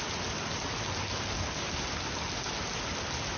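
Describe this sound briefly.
Heavy rain falling steadily.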